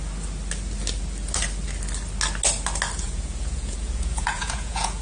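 Plastic spoon scraping thick slime out of a plastic cup: a few faint scrapes and clicks, the sharpest about two and a half seconds in and a longer scrape near the end.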